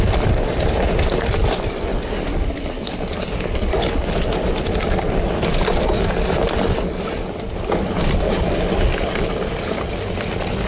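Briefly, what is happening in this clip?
Mountain bike being ridden fast down a dirt trail: a steady rush of wind over the microphone and tyre noise, with scattered rattles and knocks from the bike.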